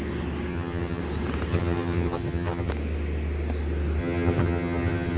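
Steady low hum of the stopped train's idling diesel engine, with a few light clicks about one and a half to two and a half seconds in.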